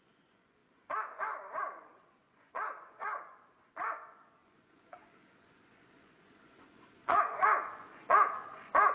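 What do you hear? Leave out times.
A laika dog barking: three groups of three barks with pauses between them.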